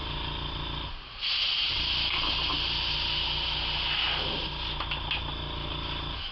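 Compressed air hissing from an airbrush nozzle as it blows poured alcohol ink across a tile, over the pulsing hum of the airbrush compressor. The hiss grows louder about one and a half seconds in and eases off a few seconds later; the hum stops shortly before the end.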